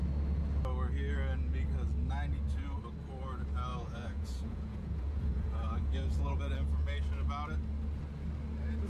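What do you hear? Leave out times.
H23A four-cylinder engine of a Honda Accord running at steady revs, heard from inside the cabin as a steady low drone mixed with road noise.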